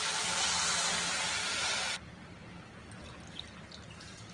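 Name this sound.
water sizzling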